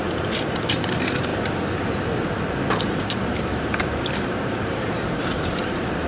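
Light clicks and rattles of a tape measure and metal-framed landing net being handled while a carp is measured, scattered over a steady outdoor rushing hiss.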